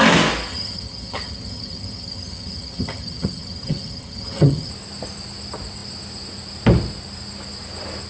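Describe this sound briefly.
Knocks and thuds of wood being worked by hand on a plank outhouse frame, with three louder bangs.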